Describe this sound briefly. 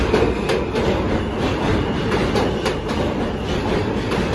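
R160 subway train pulling out of the station and rolling past on the platform track: a loud, steady rumble with quick, irregular wheel clicks over the rail joints.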